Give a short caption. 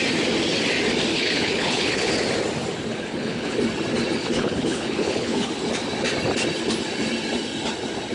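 Intercity passenger coaches running past along the platform, the wheels clattering in a rhythm over the rail joints with scattered clicks.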